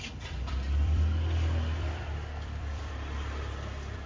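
A motor vehicle passing close by: a low engine rumble swells about a second in, then fades slowly. A few faint clicks sound near the start.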